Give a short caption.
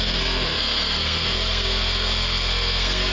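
Electric orbital polisher with a foam pad running against car window glass, polishing off etched-on contaminants and haze.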